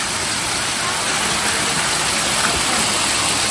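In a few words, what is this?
waterfall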